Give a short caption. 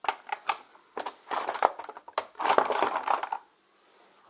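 Metal hand tools clinking and rattling in a plastic toolbox as it is rummaged through.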